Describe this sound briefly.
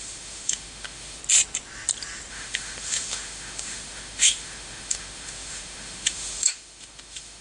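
Close-miked eating sounds from a person eating goat head curry with the fingers: wet chewing and lip smacks on meat and bone, with a few sharp clicks scattered through.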